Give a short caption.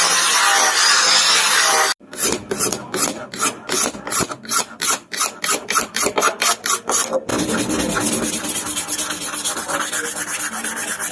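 An angle grinder with a sanding disc runs against a wooden knife handle.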